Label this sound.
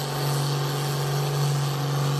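tractor engine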